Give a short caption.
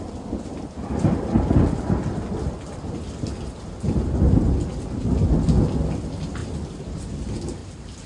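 Thunder rolling over steady rain.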